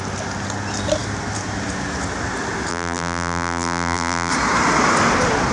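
Street traffic noise: a steady low hum at first, then a car's tyre noise building louder toward the end. Faint scattered crunches of footsteps on dry leaves.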